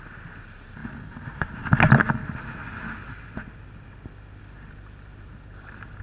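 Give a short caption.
A spinning reel and rod being handled close to the microphone.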